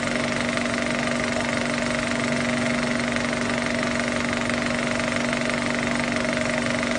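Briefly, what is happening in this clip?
Steady mechanical running of a home-movie film projector, with a constant hum and hiss that never changes.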